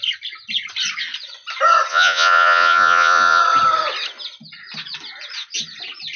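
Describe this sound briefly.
Budgerigar chicks in a clay-pot nest calling with rapid raspy chirps.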